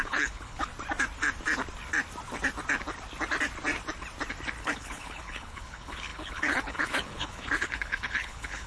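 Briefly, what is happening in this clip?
A flock of ducks quacking, many short calls overlapping with no pause.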